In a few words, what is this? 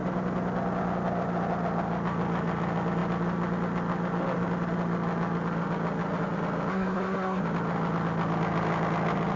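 aircraft engine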